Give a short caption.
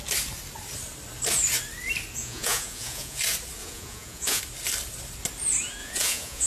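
Machete (cutlass) chopping into a jelly coconut's husk.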